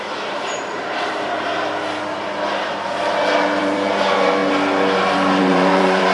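Cessna Grand Caravan's single turboprop engine and propeller droning as the plane passes low overhead, growing steadily louder, with a few steady tones in the hum that come up strongly in the second half.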